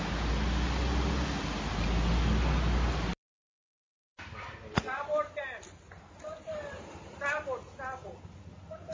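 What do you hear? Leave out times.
Steady rushing noise of surf washing in at the waterline beside a grounded bulk carrier's hull, with a low rumble underneath.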